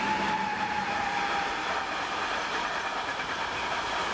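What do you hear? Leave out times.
Pesa Gama electric locomotive sounding a long horn blast as it approaches, the horn's pitch falling as it draws level.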